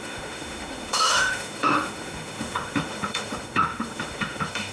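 A wooden spatula stirring simmering vegetables in a wok, knocking and scraping against the pan: two loud clatters a little after half a second in, then a run of quick light taps.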